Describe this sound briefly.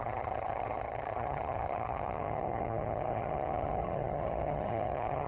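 GAZ-66 truck engine running under load as the truck churns through deep mud, its revs wavering up and down.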